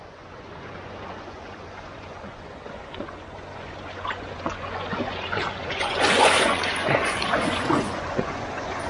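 Seawater washing and splashing among shoreline rocks as a hooked hound shark is dragged through the shallows, with the loudest splashing about five and a half to six and a half seconds in. A steady low rumble sits underneath.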